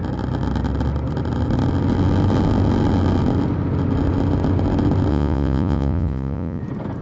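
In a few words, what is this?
bus engine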